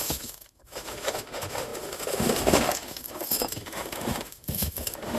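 A handful of mixed costume jewelry (pearl strands, wooden beads, metal chains and bangles) jangling and clinking as it is dumped and spread onto a table, in uneven bursts with short pauses.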